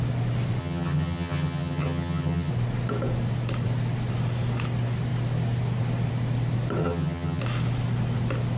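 Rechargeable electric arc candle lighter firing its arc in three short high-pitched buzzing bursts, the last as it lights a candle wick, with a few faint clicks between. A steady low hum lies underneath.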